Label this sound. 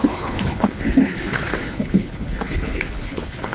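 noise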